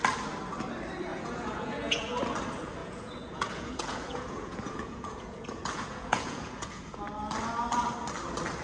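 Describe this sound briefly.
Badminton rackets striking a shuttlecock during doubles rallies: sharp, irregular hits.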